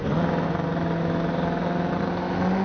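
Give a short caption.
Front-wheel-drive drag car's engine held at steady high revs.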